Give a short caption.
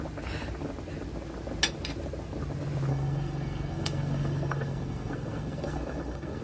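Chicken adobo braising liquid of soy sauce, vinegar and Coca-Cola bubbling at a simmer in a wok, under a steady low hum.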